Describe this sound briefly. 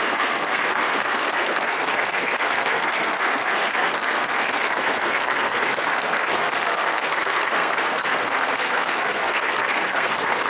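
A crowd of supporters applauding: dense, sustained clapping.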